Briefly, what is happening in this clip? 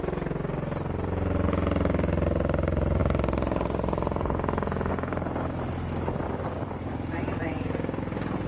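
CV-22 Osprey tiltrotor flying low with its proprotors tilted up in helicopter mode.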